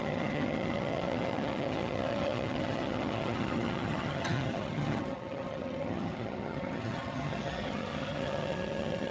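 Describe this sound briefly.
iRobot Roomba i3 robot vacuum running, a steady motor whine over brush and suction hiss as it cleans a wooden floor along the edge of a rug.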